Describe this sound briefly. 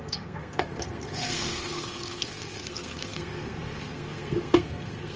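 Sliced onions dropped into hot oil in a pressure cooker.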